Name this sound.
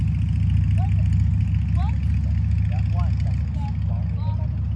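volleyball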